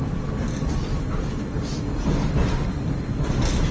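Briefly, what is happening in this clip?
Bombardier Variotram low-floor tram heard from inside the passenger cabin as it runs along street track.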